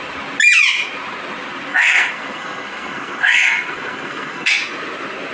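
A bird giving a loud, harsh squawking call again and again, five calls spaced about a second and a bit apart. Just after the start there is a short falling lower sound, over a steady background hiss.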